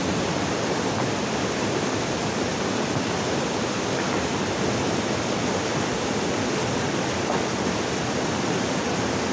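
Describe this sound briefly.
Steady rush of stream water flowing over rocks.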